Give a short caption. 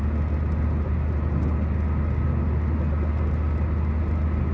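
Steady road noise of a car cruising at freeway speed, heard inside the cabin.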